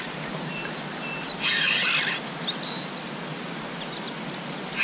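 Fishing reel being cranked in short spurts under the load of a hooked catfish, one burst of winding about two seconds in and another near the end. Faint bird chirps in between.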